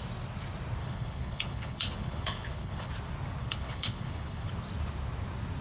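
About six sharp, scattered clicks of wood as a crooked stick is worked by hand, over a low steady rumble.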